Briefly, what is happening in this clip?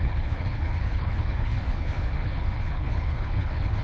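Steady low road and engine rumble of a car being driven, heard from inside the cabin.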